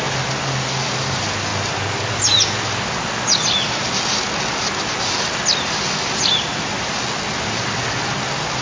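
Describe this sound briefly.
Small birds chirping outdoors.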